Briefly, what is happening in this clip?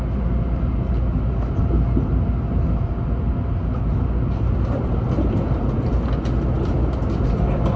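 Tokaido Shinkansen Nozomi heard from inside the passenger car at speed: a steady low rumble of running noise, with faint whining tones coming and going.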